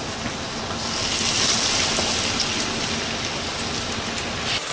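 Pieces of breaded largemouth bass fillet deep-frying in a pot of hot oil: a steady sizzle with scattered crackles, growing louder about a second in.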